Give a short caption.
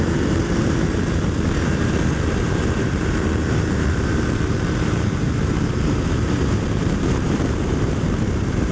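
Yamaha R3's parallel-twin engine running hard at high highway speed, around 175–180 km/h, heard from the rider's seat with heavy wind rush, steady throughout.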